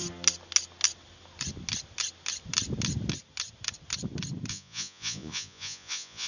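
A steel knife blade drawn quickly and repeatedly through a small handheld knife sharpener, an even run of short scraping strokes at about four a second.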